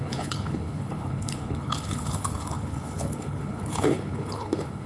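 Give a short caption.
Close-up biting and chewing of crispy fried chicken.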